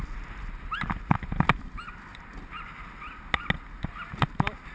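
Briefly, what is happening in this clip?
Wooden dog sled being pulled over a snowy trail: a steady scraping hiss from the runners on snow, with frequent knocks and rattles as it bumps along.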